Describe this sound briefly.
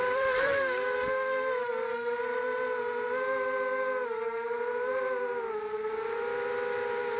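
Brushless 2204 motors and propellers of a small RC multirotor whining steadily, heard from the onboard camera.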